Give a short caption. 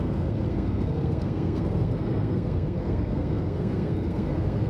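Steady, loud, low-pitched cabin noise of an airliner on approach with its flaps extended: engine and airflow sound heard from inside the passenger cabin.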